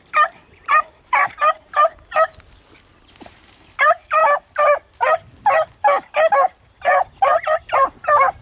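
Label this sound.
dog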